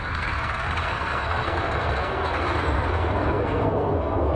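Big Thunder Mountain Railroad mine-train roller coaster running along its track: a loud, steady rumble of the train's wheels on the rails, heard from onboard.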